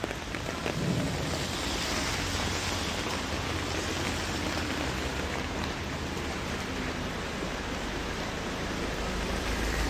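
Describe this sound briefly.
Steady rain falling, a continuous hiss that swells louder a few times.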